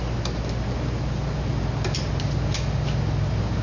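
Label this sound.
carburetor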